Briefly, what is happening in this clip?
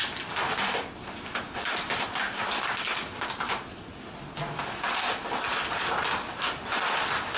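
Water at a stainless steel kitchen sink.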